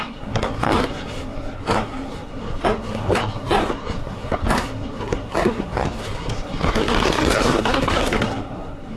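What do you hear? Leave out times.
Carpet being pulled up off the floor: a run of ripping and crackling noises as it tears free of the floor and its foam padding.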